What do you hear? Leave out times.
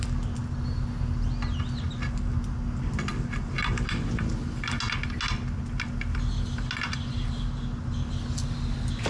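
Metal rotisserie spit and clamp fork clinking and rattling as they are fitted through a whole pig.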